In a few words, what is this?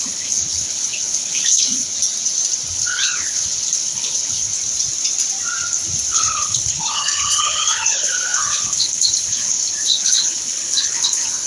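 rain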